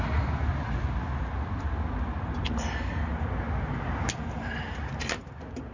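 Trailer EBS/ABS electrical cable connectors being handled and checked for bent pins, giving a few sharp clicks over a steady low rumble.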